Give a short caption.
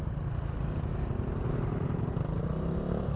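Motorcycle engine running under way on a trail ride.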